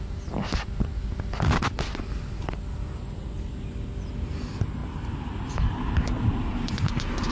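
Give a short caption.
Irregular footsteps and sharp clicks on a paved walkway.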